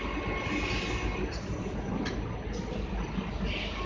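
Steady mechanical din of a running shoe-factory assembly line and its machines: a continuous low rumble with a faint high whine in the first half.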